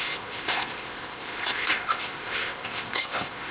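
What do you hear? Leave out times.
Metal spoon and ladle clinking and scraping against steel plates and a metal pot as food is served out, with a few sharper clinks.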